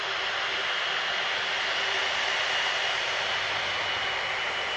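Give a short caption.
Airbus A330-243's two Rolls-Royce Trent 700 turbofans at taxi power: a steady jet rush with a high whine over a low hum.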